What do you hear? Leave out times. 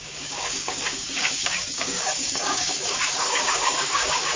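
Minced garlic sizzling in melted butter and oil in a frying pan while a wooden spoon stirs and scrapes against the pan.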